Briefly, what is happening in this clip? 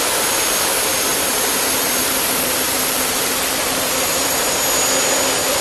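Turbomeca Astazou gas turbine running steadily on a test bench.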